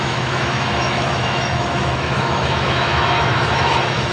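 Loaded coal hopper cars rolling steadily past on the rails, over the steady drone of diesel locomotive engines working the train upgrade.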